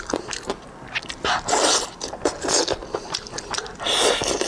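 Close-miked eating of cooked bullfrog legs: wet biting, tearing and chewing in a string of sharp clicks and smacks, with longer crunchy bursts about one and a half seconds in and again near the end.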